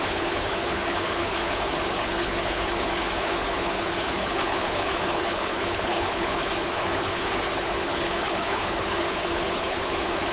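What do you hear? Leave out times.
Steady background hiss with a faint constant hum and no distinct sounds: room tone or recording noise.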